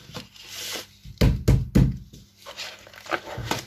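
A large hardback book handled on a wooden table with gloved hands: paper rustling, then three sharp knocks in quick succession about one and a half seconds in, and lighter clicks and rustles near the end.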